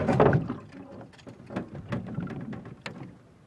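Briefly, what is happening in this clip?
Close, jumbled handling noise from the angler's spinning rod and reel being worked against a hooked fish: irregular clicks, knocks and rubbing.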